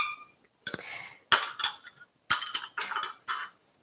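Metal spoon clinking against a saucepan and a glass bowl. One clear ringing clink comes at the start, followed by a scatter of lighter clinks and taps.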